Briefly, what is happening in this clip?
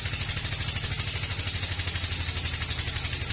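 Engine of a log sawmill running steadily under load while the saw cuts through a large hardwood log.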